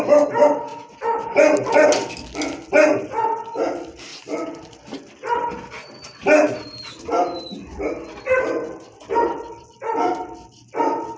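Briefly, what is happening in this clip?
Dog barking repeatedly in short runs.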